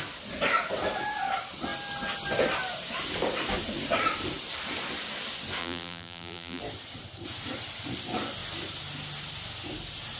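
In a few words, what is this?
hose spray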